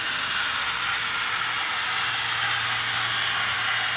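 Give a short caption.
HO scale model diesel locomotive (GE 44-tonner) running on track: a steady mechanical whirr and clatter of its motor, gears and wheels on the rails.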